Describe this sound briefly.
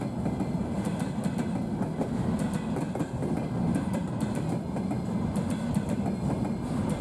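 Freight train of loaded container flatcars rolling past, a steady rumble of steel wheels on rail with frequent clicks as the wheels cross rail joints.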